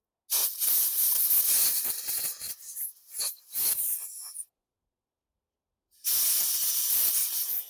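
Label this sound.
air blow gun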